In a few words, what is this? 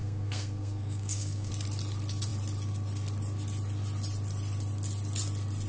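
eggplant handling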